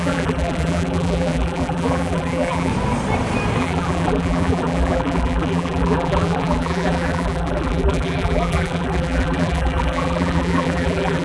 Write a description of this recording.
Mild traffic, people passing by, talking.